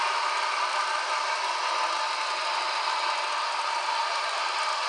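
Model train passenger cars rolling past on sectional track: a steady rattle of small wheels on rail.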